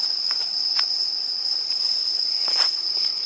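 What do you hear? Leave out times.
Crickets trilling steadily: one continuous high-pitched chirr, with a few faint clicks scattered through it.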